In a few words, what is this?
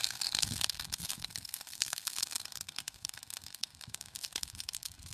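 griddle sizzle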